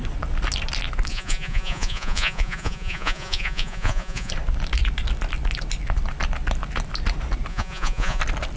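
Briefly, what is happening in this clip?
A person chewing and biting food close to the microphone: a steady run of small, irregular wet clicks and crunches, over a low steady hum.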